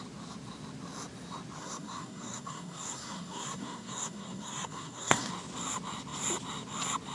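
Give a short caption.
Small long-haired dog snoring faintly in its sleep.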